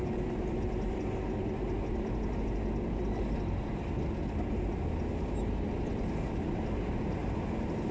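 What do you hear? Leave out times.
Car engine and road noise heard from inside the cabin while driving, a steady low rumble.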